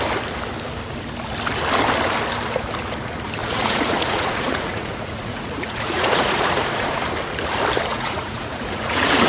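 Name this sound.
water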